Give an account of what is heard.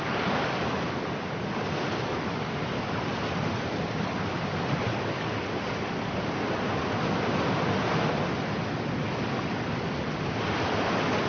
Soundscapes > Nature
Ambiance Ocean Ponta do Arnel Loop Stereo 01
Ocean - Close/Medium Recording - Loop Recorded at Ponta do Arnel, Sao Miguel. Gear: Sony PCM D100.
ambience, azores, coast, coastal, environmental, fieldrecording, foam, lighthouse, loop, marine, natural, nature, ocean, pontadoarnel, portugal, relaxation, saomiguel, sea, seaside, shoreline, soundscape, stereo, surf, water, waves, wind